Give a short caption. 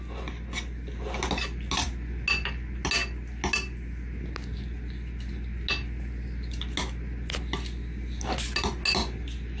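Metal spoon knocking and scraping against a glazed ceramic bowl while stirring soft fresh butter, in irregular clicks scattered through the whole stretch.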